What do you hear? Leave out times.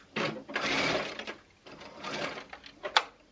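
Brother Innov-is computerized sewing machine running in several short bursts, sewing a few tacking stitches to hold a knit neckband's seams in line.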